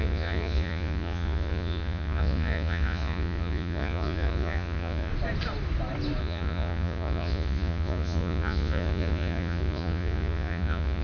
Wenchang Park, Taoyuan County - Hot noon
Chat with a group of elderly people under the big tree, Sony PCM D50 + Soundman OKM II
Taoyuan County, Taiwan